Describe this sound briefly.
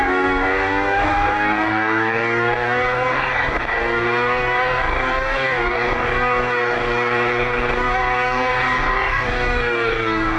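Motorcycle engine at high revs on a racing lap, heard from an onboard camera. The revs climb.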